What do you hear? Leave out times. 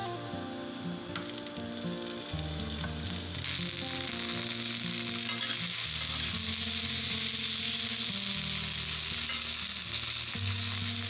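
Vegetables sizzling in hot oil in a Staub cast-iron pan.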